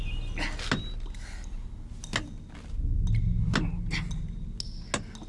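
Four sharp knocks, about a second and a half apart, over a low rumble that swells in the middle.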